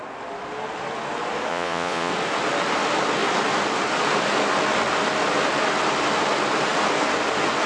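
Drum fan starting up: its blades spin up from a standstill, the rush of air growing louder over the first two or three seconds and then settling into a steady loud blowing, with a faint thin motor whine joining about halfway through.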